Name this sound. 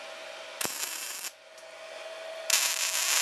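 MIG welder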